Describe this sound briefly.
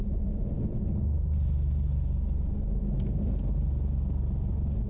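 Cabin noise of a jet airliner on its takeoff roll and climb-out: a loud, steady low rumble of the engines at takeoff power and the wheels on the runway.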